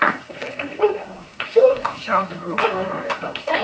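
Ping pong ball clicking off paddles and bouncing on classroom desk tops during a rally, a few sharp clicks about a second apart, under murmuring voices.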